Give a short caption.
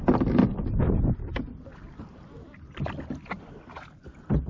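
Water splashing and sloshing around a plastic fishing kayak, with irregular knocks and bumps against the hull and gear as a fish is handled alongside.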